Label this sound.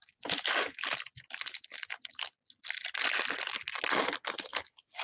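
card pack wrapper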